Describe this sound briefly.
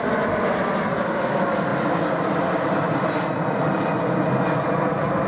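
Airbus A330-243's two Rolls-Royce Trent 700 turbofans on climb-out after takeoff, a steady loud jet roar passing overhead, with a slow sweep in its tone as the aircraft goes over and away.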